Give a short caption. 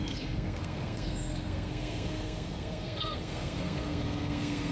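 Steady outdoor background noise, mostly a low rumble.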